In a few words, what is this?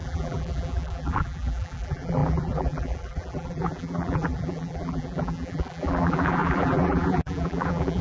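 wind noise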